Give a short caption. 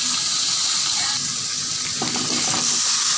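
Chopped aromatics frying in hot oil in an aluminium wok.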